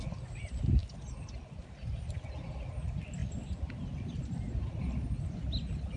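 Pony walking on a soft dirt arena, its hoofbeats dull and muffled under a steady low rumble, with a heavier thump about half a second in and faint bird chirps.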